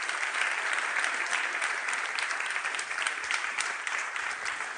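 Audience applauding: many hands clapping in a steady patter, easing slightly near the end.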